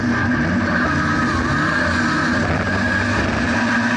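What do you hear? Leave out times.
Renault 5 GT Turbo's tuned 1.4-litre turbocharged four-cylinder engine, about 220 hp, heard from inside the cabin while the car is driven hard on track. The revs climb and drop again and again through gear changes.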